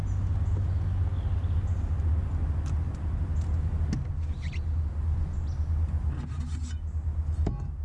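A steady low rumble, with a few light clicks and taps from fishing tackle being handled on a boat deck.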